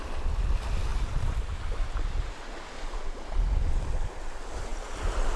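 Small surf waves washing up and running back over a sandy beach, with wind buffeting the microphone in a steady low rumble.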